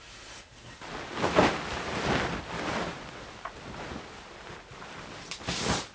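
Bed sheets and clothing rustling as someone moves on and beside a bed: a few soft swishes, the longest from about one to two and a half seconds in and a short sharper one near the end.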